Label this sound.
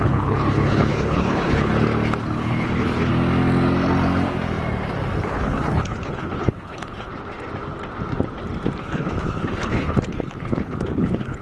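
bicycle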